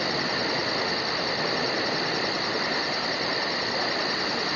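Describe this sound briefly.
A continuous chorus of crickets, trilling steadily in two high-pitched bands, with a fast, even, very high pulsing and a faint hiss underneath.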